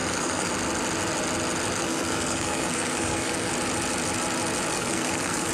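A conventional metal lathe running at steady speed with its chuck spinning: a constant, loud mechanical whir with a steady low hum.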